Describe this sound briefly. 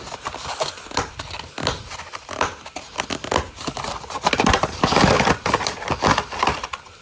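Cardboard-and-plastic blister pack of a Matchbox die-cast toy car being torn open by hand.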